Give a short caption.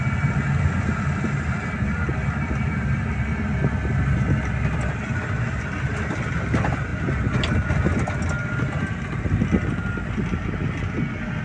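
Car driving at low speed, heard from inside the cabin: a steady engine and road rumble, with a few faint clicks or rattles.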